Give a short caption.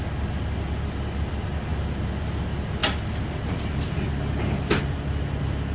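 City bus engine running with a steady low hum, heard inside the cabin.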